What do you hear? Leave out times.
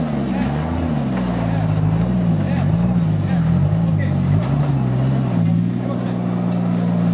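Off-road 4x4 engine revved up and down again and again as the vehicle claws up a muddy slope.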